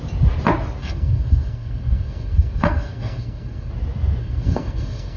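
Kitchen knife slicing through a lime and striking a plastic cutting board: three sharp cuts about two seconds apart, over a low steady rumble.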